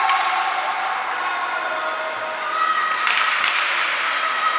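Ice hockey game sound in a rink: sharp knocks of sticks, puck and boards, about a third of a second in and twice a little past three seconds, over shouting voices.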